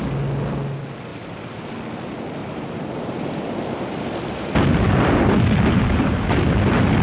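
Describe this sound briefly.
Aircraft engines droning.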